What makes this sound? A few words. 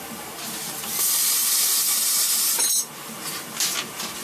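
plasma cutter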